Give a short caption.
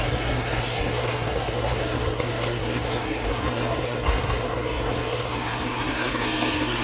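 TasRail freight train of container wagons passing and receding.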